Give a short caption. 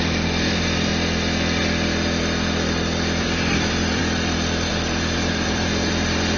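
Poulan Pro riding lawn tractor engine running steadily at an even speed while the tractor drives along.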